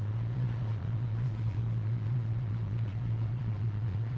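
Steady low drone of a commercial kitchen's ventilation fan, an even hum with a rushing-air haze over it.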